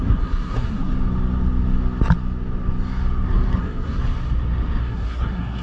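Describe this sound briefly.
Outboard motor of an open fibreglass boat running steadily under way, with wind on the microphone and water rushing past the hull.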